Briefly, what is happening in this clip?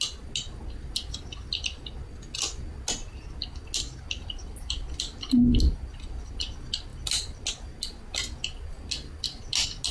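Small sharp clicks and ticks of a DSLR being turned and adjusted on a Manfrotto Compact Light tripod's ball head, scattered irregularly throughout.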